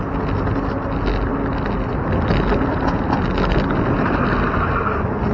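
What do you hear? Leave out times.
Wind rushing over a bike-mounted camera's microphone while riding, with rattles and ticks from the bicycle rolling over the pavement.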